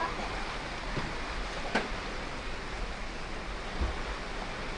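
Steady rush of wind and open sea heard from high on a cruise ship's deck, with one short click about two seconds in.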